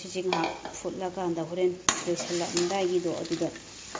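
Snail curry sizzling in a metal wok while a metal ladle stirs through it, with a sharp clank of the ladle against the wok about two seconds in.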